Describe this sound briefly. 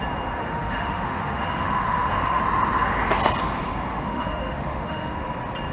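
Steady rumble of road traffic and a rail yard from an overpass.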